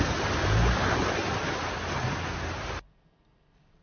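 Floodwater rushing and splashing as a Land Rover wades through a deep flooded road, a steady wash of water noise that slowly fades. It cuts off suddenly about three seconds in, when the footage is paused.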